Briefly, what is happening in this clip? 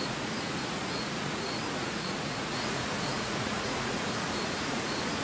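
Steady, even rushing of water with no breaks or changes in level, with a faint high-pitched note pulsing at a regular rate above it.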